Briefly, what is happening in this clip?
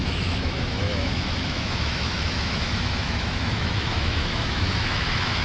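Heavy rain pouring down onto a brick street and sidewalk, a steady, even hiss of the downpour.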